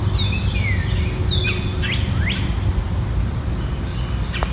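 A bird calling a few times, each call a quick whistle sweeping downward, over a steady high insect drone and a low outdoor rumble. A faint click comes near the end.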